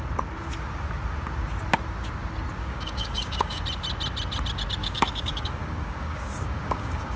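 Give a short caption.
Tennis ball being struck by racquets and bouncing on a hard court during a baseline rally.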